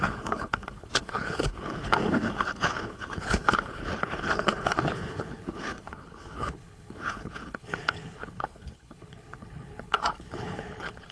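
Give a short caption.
Muffled underwater noise picked up by a submerged camera: irregular clicks, crackles and scraping from water movement and handling against the housing, over a low rumble.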